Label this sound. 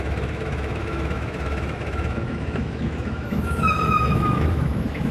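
outdoor ambience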